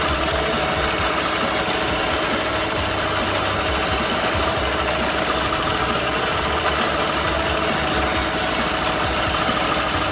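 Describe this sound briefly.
Bernina Q24 longarm quilting machine stitching continuously: a fast, even needle rhythm over a steady motor hum.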